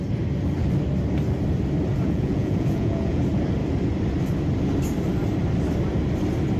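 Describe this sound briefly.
Madrid Metro Line 10 train running through a tunnel, heard from inside the carriage.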